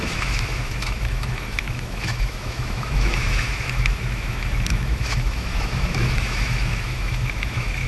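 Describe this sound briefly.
Rowing eight paddling at about 20 strokes a minute.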